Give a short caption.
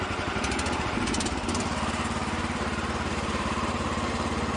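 Engine of a 1966 Sears Suburban 12 garden tractor running steadily as the tractor is driven.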